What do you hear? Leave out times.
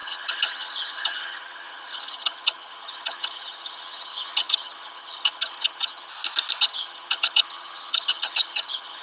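Small bird pecking with its beak at food on a wooden perch.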